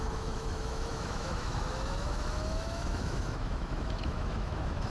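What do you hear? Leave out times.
Electric racing kart at speed: the electric motor's whine rises and falls several times with its speed through the corners, over heavy wind rumble on the onboard microphone.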